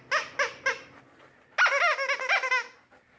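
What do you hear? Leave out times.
A dog growling low while tugging on a rope toy.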